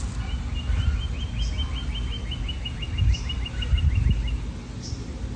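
A bird's rapid trill of short, slightly falling high chirps, about five a second for about four seconds, over outdoor background noise, with a few low thumps about two and a half and three and a half seconds in.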